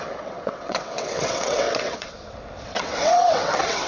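Skateboard rolling through a concrete bowl: a steady wheel rumble on the concrete, broken by several sharp clacks and knocks from the board. About three seconds in there is a brief tone that rises and falls.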